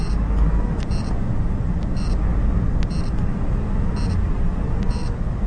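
Steady road and engine noise of a car driving on a snowy highway, heard from inside the cabin, with a faint short high-pitched beep repeating about once a second.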